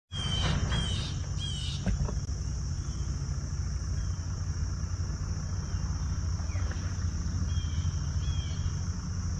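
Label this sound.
insects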